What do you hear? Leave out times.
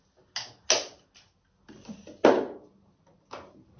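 Small knocks and clatters of toiletries and other items being handled and set down at a bathroom sink.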